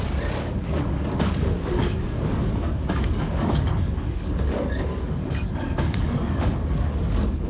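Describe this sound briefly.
ChME3 diesel shunting locomotive approaching and passing at low speed.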